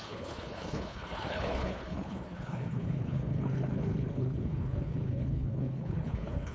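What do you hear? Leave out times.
A motor vehicle's engine running close by.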